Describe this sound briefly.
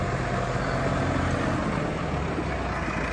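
Diesel engine of a JCB wheel loader running hard while it pushes silage up the pit.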